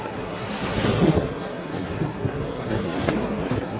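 Strong wind buffeting the microphone in uneven gusts, with a stronger gust about a second in.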